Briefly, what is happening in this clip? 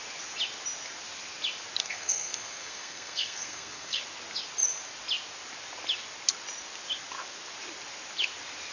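Outdoor background hiss with birds chirping and short clicks and smacks of a man eating roasted duck by hand.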